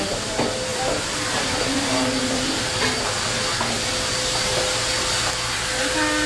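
Steady background hiss with a faint steady hum and scattered faint voices.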